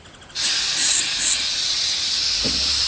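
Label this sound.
gas hiss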